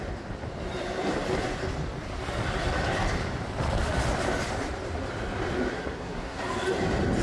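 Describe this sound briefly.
CSX freight train's double-stack container cars rolling past underneath, a continuous rumble of steel wheels on rail with repeated clickety-clack as the wheels pass over the track.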